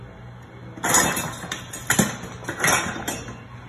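Kitchen clatter: utensils and dishes clinking and knocking several times, starting about a second in.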